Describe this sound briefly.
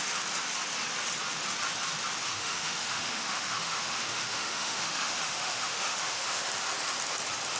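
Several model trains running together on a multi-track layout: a steady rattle with fine rapid clicking of small wheels over the track.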